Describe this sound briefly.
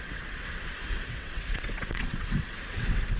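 Whitewater rapids rushing around a kayak, with paddle strokes splashing and wind buffeting the microphone.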